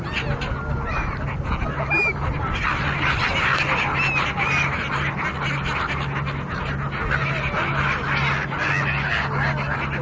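A large flock of gulls calling, many short overlapping cries at once. The calling cuts off suddenly near the end.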